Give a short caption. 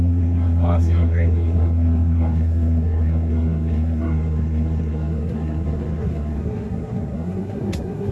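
Scania truck's diesel engine running steadily under way, heard from inside the cab.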